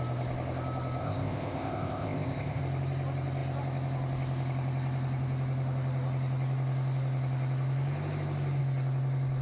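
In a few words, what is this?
truck engine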